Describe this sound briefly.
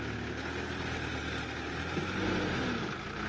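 Sonalika DI-50 RX tractor's diesel engine revving up and down as the tractor works through deep mud.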